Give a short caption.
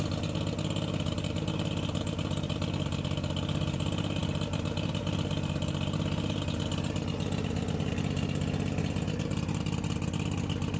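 2001 Mercury 50 hp two-stroke outboard running steadily at idle on a stand, with water splashing from its lower unit.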